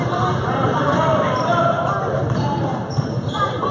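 A basketball being dribbled on a gym floor, under continuous spectators' chatter.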